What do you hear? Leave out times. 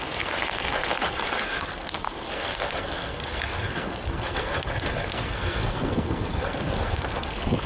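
Bicycle tyres rolling over a gravel dirt track, a steady crunching crackle of small stones.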